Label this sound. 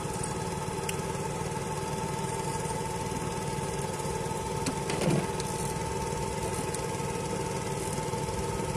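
scooter engine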